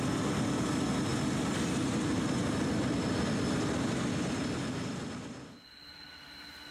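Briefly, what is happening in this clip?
Model Utah Belt diesel locomotives and train running.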